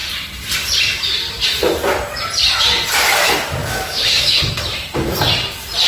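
A brush scrubbing a kitchen countertop in short, irregular strokes.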